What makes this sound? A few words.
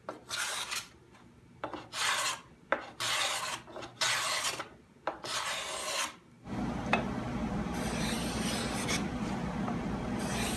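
hand tool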